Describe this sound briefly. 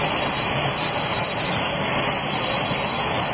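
Gas torch flame hissing steadily as it heats the clamped body of a bent Record 010 rebate plane to straighten it.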